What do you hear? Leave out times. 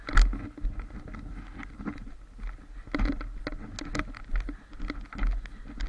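Footsteps crunching through deep snow, an uneven run of crunches and knocks with handling rumble.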